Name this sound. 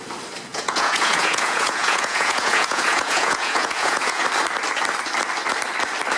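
audience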